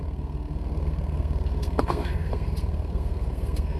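Semi truck's diesel engine idling, a steady low rumble heard from inside the parked cab, with one light click about halfway through.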